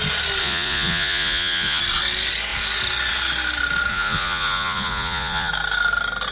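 Sliding compound mitre saw with its blade spinning, a steady whine that slowly falls in pitch and fades as the saw runs down.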